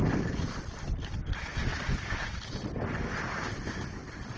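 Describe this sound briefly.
Wind rushing over a phone's microphone while skiing downhill, buffeting in uneven surges.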